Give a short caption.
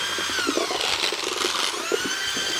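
Handheld electric paddle mixer churning lime mortar in a bucket.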